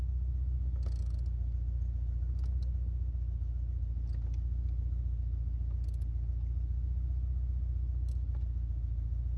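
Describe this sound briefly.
Chevrolet C4 Corvette's 350 Cross-Fire Injection V8 idling steadily, a deep, even exhaust rumble.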